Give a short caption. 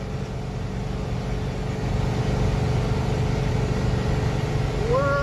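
International tow truck's 7.3 IDI V8 diesel running steadily at highway speed, heard from inside the cab as a low drone with road noise.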